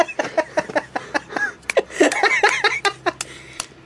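Wheel-bearing grease squelching as a front wheel bearing is pressed again and again into a glob of it in a gloved palm to pack it: a quick run of short wet squishes, with a few sharp clicks near the end.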